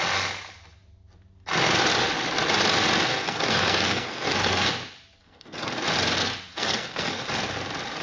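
Cordless rotary tool cutting into a plastic concentric vent pipe in several short passes, a gritty grinding that starts and stops. The longest pass runs from about one and a half to five seconds in.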